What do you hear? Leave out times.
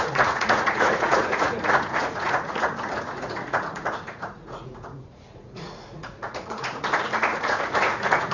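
Audience applauding.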